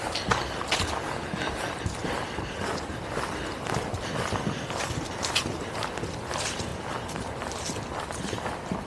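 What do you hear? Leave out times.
Footsteps of people walking over dry fallen leaves: a steady run of faint, irregular steps.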